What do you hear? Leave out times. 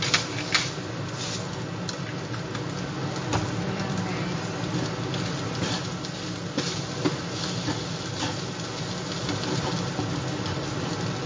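Rice with garlic and beef sausage sizzling steadily as it fries in a pan, stirred with a wooden spatula.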